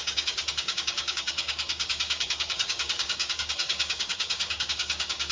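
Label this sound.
dollarbird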